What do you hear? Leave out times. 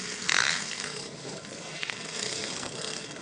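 Motocross bike engines revving over a dirt jump, the pitch rising and falling as the throttle opens and closes.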